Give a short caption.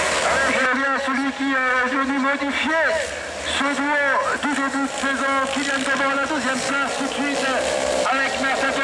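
Autocross race cars' engines running on a dirt circuit, a steady engine drone under a commentator's voice over a public-address loudspeaker.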